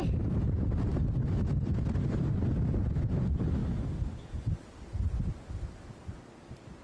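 Strong wind buffeting the camera microphone in a heavy, loud rumble, dropping suddenly about three and a half seconds in to quieter, intermittent gusts.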